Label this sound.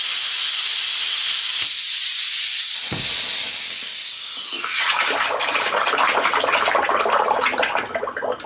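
gas magazine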